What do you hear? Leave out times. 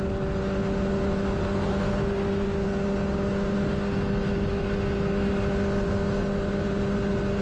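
Sport motorcycle's engine at freeway cruise under heavy wind and road rush.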